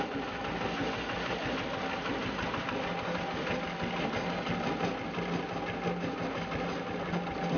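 Single-cylinder stationary diesel engine driving a coconut-husk hammer mill, a loud steady mechanical din of engine and whirring mill with a thin steady whine, as husk is shredded into cocopeat powder.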